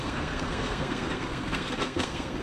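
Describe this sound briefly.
450 cc four-stroke single-cylinder enduro motorcycle engine running under way, the revs rising and falling with the throttle, with a few sharp knocks from the bike over rough ground.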